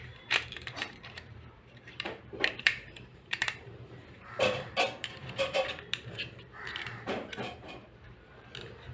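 Irregular clicks and taps of a small plastic remote-control handset being handled, as a 23A 12V battery is pressed into its battery compartment and the sliding cover is fitted back on.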